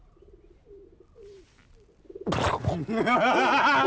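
Pigeons cooing softly, then about two and a half seconds in a sudden loud fit of coughing on smoke, with loud laughter over it.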